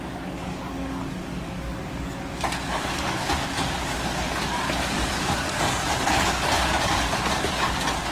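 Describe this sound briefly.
Hydraulic excavator engine running steadily under load.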